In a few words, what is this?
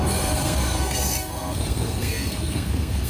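freight train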